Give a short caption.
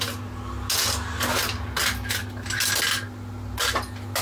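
Metal hand tools clinking and rattling at irregular intervals as someone rummages through a tool bag for a screwdriver, over a steady low hum.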